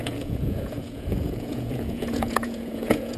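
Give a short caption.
Mountain bike ridden down a dirt singletrack: tyres rumbling over the dirt, with several sharp knocks and rattles as it hits bumps.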